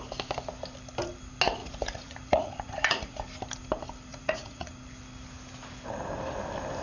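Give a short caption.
Wooden spoon stirring mashed peaches in syrup in a saucepan, with many light taps and scrapes against the pan.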